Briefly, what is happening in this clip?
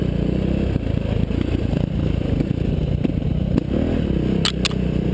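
KTM 530 XC-W dirt bike's single-cylinder four-stroke engine running under load, its revs rising and falling over and over as the throttle is worked. A few sharp knocks cut through it.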